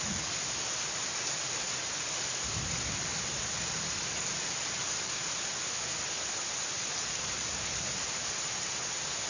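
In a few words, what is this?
thunderstorm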